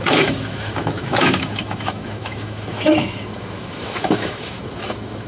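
Lower front cover panel of an RCA TR-70B quadruplex videotape recorder being unlatched and lifted off the cabinet: four sharp knocks and rattles, the first and loudest just after the start.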